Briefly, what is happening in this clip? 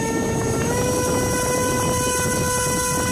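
DYS 1806 brushless motor spinning a 5x4.5 three-blade propeller on a thrust stand: a loud, steady high whine over a rush of prop wash.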